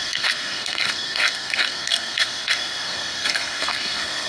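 Light, irregular clicks and taps of a metal spoon scraping thick sauce onto a pan of noodles, most of them in the first three seconds, with one sharper tick a little before three seconds. A faint, steady high hiss lies underneath.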